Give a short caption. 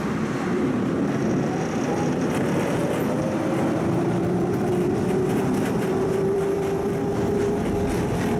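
Electric tram running along its rails, heard from inside the car: a steady rumble of wheels and running gear.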